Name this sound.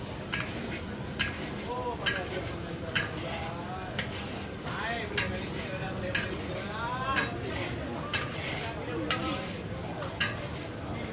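wok stir-frying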